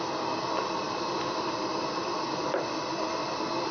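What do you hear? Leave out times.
Steady hiss of a pressurised gas lantern and a Coleman camp stove burning.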